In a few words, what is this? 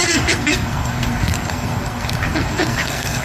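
duck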